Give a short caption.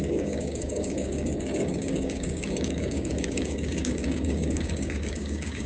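Jensen toy live-steam engine running, its flywheel and crank turning with a steady, rapid mechanical clatter.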